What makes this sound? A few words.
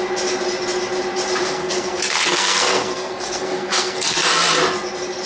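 telephone switch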